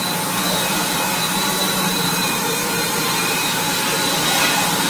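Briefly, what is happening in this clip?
Electric motors and propellers of a small remote-controlled half-sphere flying craft, running steadily in flight: a constant whir with a high whine that wavers slightly in pitch as the throttle changes.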